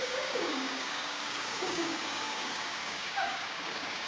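HO-scale model freight train rolling past on the track: a steady, even hiss of wheels and motors, with faint voices in the background.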